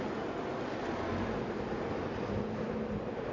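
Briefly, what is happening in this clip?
Alfa Romeo 4C's 1750 turbocharged four-cylinder engine running steadily at low revs as the car creeps along at walking pace.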